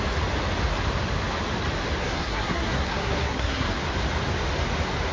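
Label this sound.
stream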